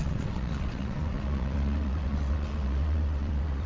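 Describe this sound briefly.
Low, steady rumble like a running vehicle.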